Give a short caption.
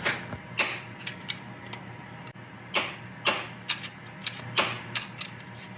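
A hand tool worked against a screw extractor jammed in a broken engine temperature sensor: irregular metallic clicks and creaks as the tool is twisted, over a steady low hum. The sensor does not break loose.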